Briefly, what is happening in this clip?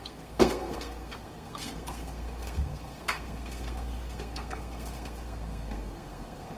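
A few scattered sharp clicks and knocks of kittens' claws and paws on the wooden branches of a cat tree as they climb.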